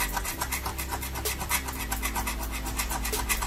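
A metal scraper disc on a stick scratching the coating off a Lotto scratch card in many quick strokes, faint and steady.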